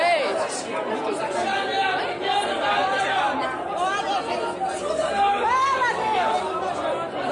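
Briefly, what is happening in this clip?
Many voices talking over one another in a large, reverberant hall: a congregation in uproar.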